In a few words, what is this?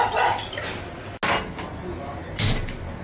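pouring water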